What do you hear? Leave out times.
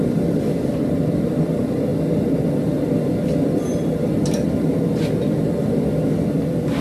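Steady mechanical hum of shop machinery running.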